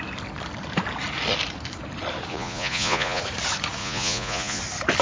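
Water splashing and sloshing in bursts as a hooked mirror carp thrashes at the surface and is drawn into a landing net.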